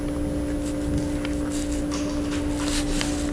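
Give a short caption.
Soft rustling and a few faint clicks as fingers handle and press a cotton-cord macramé heart onto a burlap-covered board, over a steady low hum.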